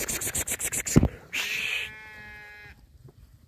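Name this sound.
sheep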